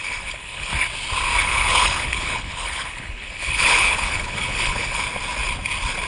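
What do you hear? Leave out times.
Skis scraping and hissing over packed snow through a run of turns.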